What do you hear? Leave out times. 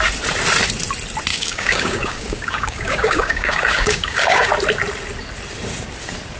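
Stream water splashing and trickling in irregular bursts as a mini bull is bathed in a shallow stream.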